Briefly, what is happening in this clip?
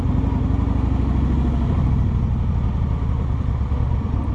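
Kawasaki Vulcan 2000's 2-litre V-twin engine running as the bike slows.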